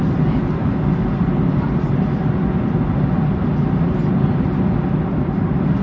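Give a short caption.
Steady low rumble of an airplane, with faint steady tones above it.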